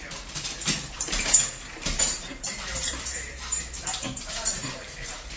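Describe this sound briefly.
Metal forks clinking and scraping on plates during a meal, in irregular sharp clicks.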